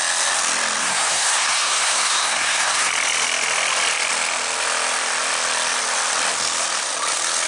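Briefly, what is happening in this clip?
Electric reciprocating saw cutting through lamb rib bones along the backbone.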